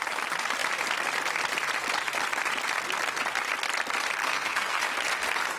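Studio audience applauding, many hands clapping at a steady level.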